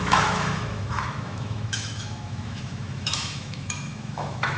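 Metal spoon clinking and scraping against a ceramic bowl of food in scattered short clicks, over a steady low hum.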